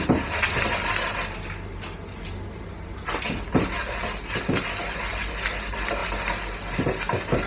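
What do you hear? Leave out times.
Paintbrush scrubbing and dabbing wet glaze onto canvas boards: faint, irregular brushing and rubbing strokes, with a few sharper knocks.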